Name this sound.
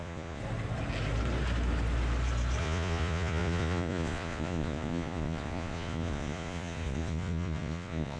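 car engine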